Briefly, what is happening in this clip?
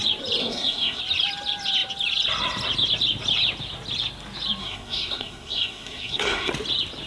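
A steady chorus of small birds chirping.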